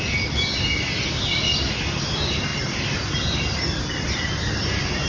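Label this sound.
bird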